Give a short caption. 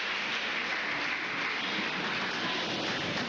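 Audience applauding.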